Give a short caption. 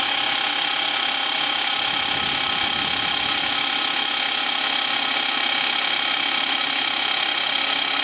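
Three-phase chop saw with a 12-inch blade running free, its motor and spinning blade giving a steady whine.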